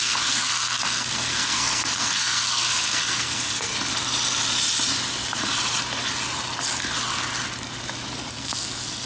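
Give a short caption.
Chopped tomatoes and onion sizzling in a cast-iron Dutch oven over a wood fire, stirred with a wooden spatula.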